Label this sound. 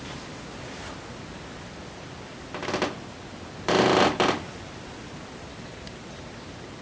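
room tone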